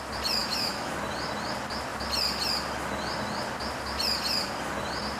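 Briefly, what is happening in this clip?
Pied falconets calling.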